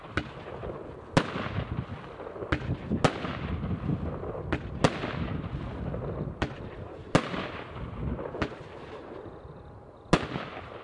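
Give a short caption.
Evolution Fireworks 'Orion' firework barrage cake firing.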